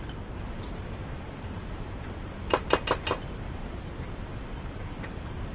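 Spatula knocking against a mixing bowl: four quick knocks within about half a second, near the middle, over a steady low hum.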